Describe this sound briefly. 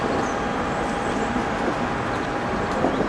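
A steady background rumble and hiss, like distant traffic or ambience.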